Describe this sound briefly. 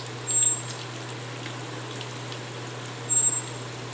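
Balls of idli batter deep-frying in hot oil on a low flame: a steady sizzle and bubbling.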